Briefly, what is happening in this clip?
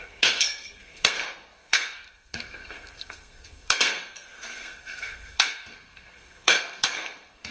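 Handgun gunfire at an outdoor range.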